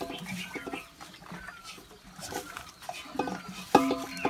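Farmyard animal sounds: small birds chirping over and over in short falling notes, and about four seconds in a short, loud, even-pitched call from a farm animal. Fainter calls of the same kind come near the start.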